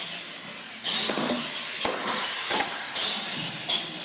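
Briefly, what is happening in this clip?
Radio-controlled monster truck driving around on a concrete floor, its motor and gears whining in repeated surges as the throttle is worked, with an occasional knock.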